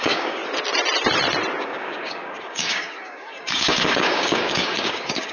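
Aerial fireworks shells bursting with sharp bangs and crackle. After a short lull about three and a half seconds in, a rapid volley of bangs follows.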